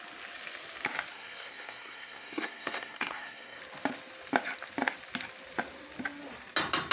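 Shredded chicken being dropped into a pot of garlic and colorau frying in pork lard, sizzling steadily with scattered soft taps as it lands. About six and a half seconds in come four quick, sharp taps.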